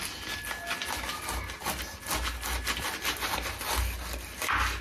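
A knife cutting through a ripe pineapple, giving a run of small crisp clicks and crunches. There is one louder, sharper crack about four and a half seconds in.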